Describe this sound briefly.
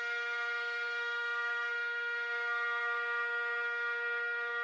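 ACA Cyclone dual-tone outdoor warning siren, its top lid missing, sounding a loud steady two-note chord at full pitch with no rise or fall.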